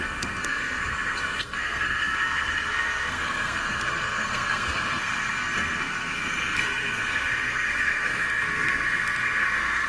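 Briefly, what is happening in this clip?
Simulated diesel locomotive engine sound from the DCC sound decoder of an HO-scale GP-38 model, played through a small test speaker that the builder calls not too good.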